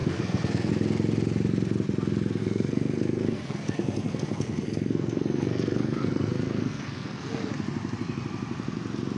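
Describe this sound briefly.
A motor vehicle engine runs close by.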